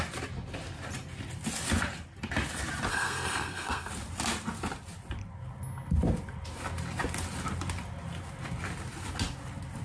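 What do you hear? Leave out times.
Cling film being unrolled from its box and wrapped around half an onion: crinkling, rustling plastic with a few sharp knocks on the countertop.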